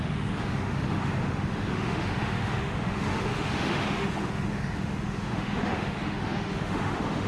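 Wind buffeting the microphone over small waves washing onto a sandy beach, a steady rushing noise with a low hum underneath, swelling briefly about three and a half seconds in.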